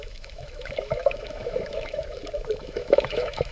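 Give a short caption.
Underwater sound as heard by a submerged camera: a steady, muffled rush of water with scattered sharp clicks throughout.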